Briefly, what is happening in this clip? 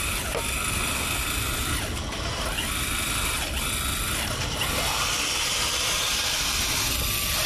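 Scale RC wheel loader (Premacon Liebherr 576) working, its electric drive motors and hydraulic pump whining and rising and falling in pitch as it drives and works the bucket.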